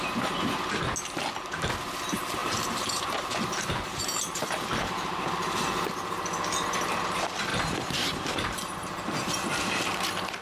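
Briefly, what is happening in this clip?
Metal knob-lock parts being handled and packed by hand: a dense run of small clicks and clinks of brass and steel pieces.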